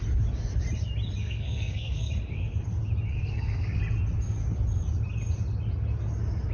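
Small birds chirping and trilling on and off over a steady low background rumble.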